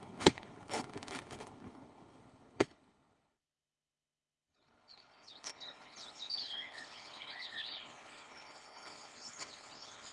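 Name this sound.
digging tool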